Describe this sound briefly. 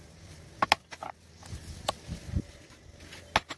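Metal leather-stamping letter stamps and their holder being handled and set down on a stone slab: a handful of sharp clicks at irregular intervals, over a low background rumble.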